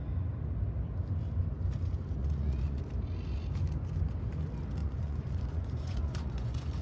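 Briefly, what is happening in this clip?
Steady low background rumble with a few light clicks and rustles as small plastic bowls and plastic wrap are handled.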